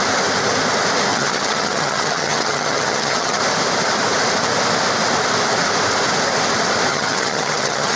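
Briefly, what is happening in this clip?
Water rushing steadily over rocks in a small cascade into a pool.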